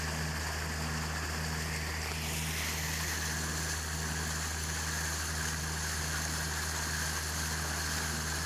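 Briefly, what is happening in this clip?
Small boat's motor running steadily under way, a constant low drone with water hissing along the hull.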